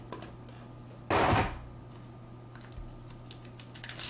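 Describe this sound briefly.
Trading-card box and foil packs being handled.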